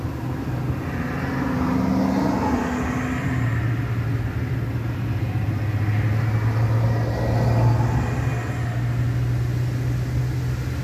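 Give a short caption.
Road traffic: two vehicles pass one after the other, their tyre and engine noise swelling and fading.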